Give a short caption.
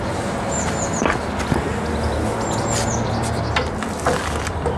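Occasional metal clicks and knocks from fitting a bolt and spacer through a shock absorber on a Jaguar E-type rear suspension cage.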